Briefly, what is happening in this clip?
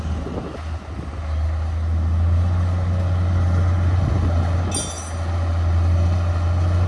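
Heavy diesel earthmoving machinery running close by, a loud deep steady engine drone.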